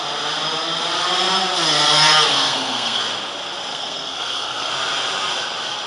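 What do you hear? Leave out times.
Small motorcycle engine revving up as the bike passes close by.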